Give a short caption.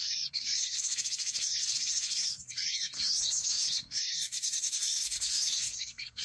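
Cinereous tits (gelatik batu) calling together in a noisy, dense chatter of quick, high chirps that overlap with hardly a pause. This is a lure recording used to draw tits in for trapping.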